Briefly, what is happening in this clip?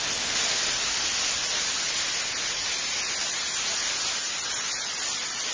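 Steady loud hiss of recording noise from the microphone, with a faint high-pitched whine wavering above it.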